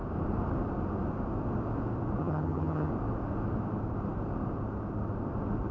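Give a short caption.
Steady road noise from a Toyota Tacoma pickup driving at highway speed, heard from a dashcam in the cab: a low, even rumble of tyres and engine.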